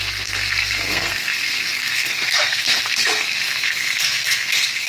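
Noodles, cabbage and pork stir-frying in a metal wok: a steady sizzle under the scrape of a metal spatula and ladle tossing the food, with several sharp clacks of the utensils against the pan from about halfway through.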